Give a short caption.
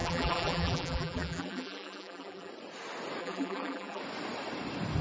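Ocean surf: waves breaking and washing in.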